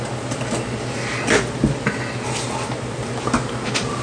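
A few light clicks and taps as a handheld SDR radio receiver and its telescopic antenna are handled and set down on a silicone mat. The loudest click comes about one and a half seconds in, and a faint steady hum sits underneath.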